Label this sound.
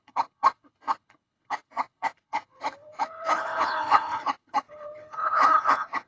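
hen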